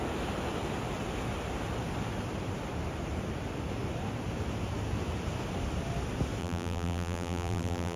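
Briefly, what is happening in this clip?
Ocean surf breaking on a sandy beach, a steady rush of waves.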